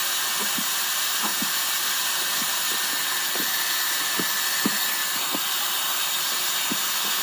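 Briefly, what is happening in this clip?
Portable carpet extractor running steadily: an even, high hiss from its suction motor as the hand tool sprays and pulls water through the carpet, with a thin steady whine and faint irregular ticks.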